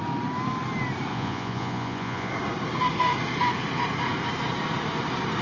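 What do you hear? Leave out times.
Steady background hum of distant road traffic, with a few brief high chirps.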